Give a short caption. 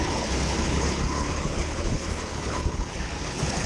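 Small go-kart engine running hard, heard from on board the kart, its pitch rising and falling as it accelerates and lifts through the corners.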